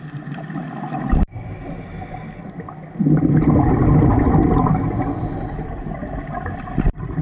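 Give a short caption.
Scuba regulator breathing heard underwater: three long rushes of bubbling exhaled air, with quieter breathing hiss between them.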